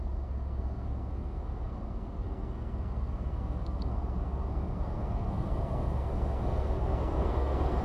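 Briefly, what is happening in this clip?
InterCity 125 high-speed train approaching and running past along the platform line.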